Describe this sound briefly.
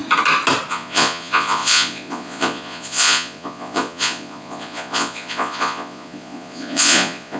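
Phillips screwdriver working screws into the sheet-metal chassis of a Dell PowerVault PV-122T tape autoloader: irregular small metallic clicks and scrapes.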